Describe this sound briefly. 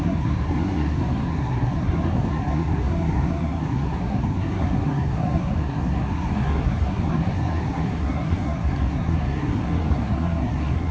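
Volvo FH 500 truck driving along: its 13-litre inline-six diesel runs steadily under continuous tyre and road noise.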